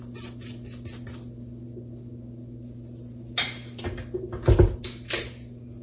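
Light clicks and knocks of a wire whisk and the tilt-head of a stand mixer against its stainless-steel bowl, with one heavier thump as the head is lowered; near the end the mixer's motor starts running with a loud steady noise.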